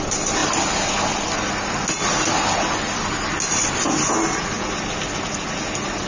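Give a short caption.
Vegetables and fish heads frying dry in a metal kadai over a high flame, sizzling steadily, with a metal spatula scraping and clinking against the pan now and then as the mixture is stirred to drive off its water.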